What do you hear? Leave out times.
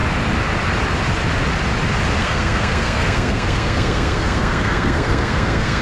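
Wind rushing and buffeting over the microphone of an electric scooter ridden fast downhill, mixed with tyre and road noise. Steady and loud, with the highs thinning briefly a few times.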